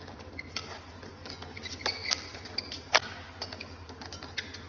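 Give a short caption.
Shuttlecock being struck back and forth with badminton rackets in a rally: sharp, faint clicks at irregular intervals.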